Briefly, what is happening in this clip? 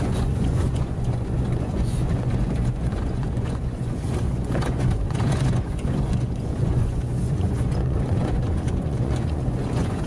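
Inside the cabin of a Toyota driving on a rough gravel road: a steady low rumble of engine and tyres, with occasional knocks and rattles from bumps.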